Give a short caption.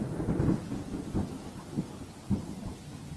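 Thunder.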